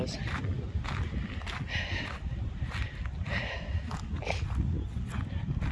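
Wind rumbling on a phone microphone, with footsteps crunching on a dry grass and gravel verge at walking pace.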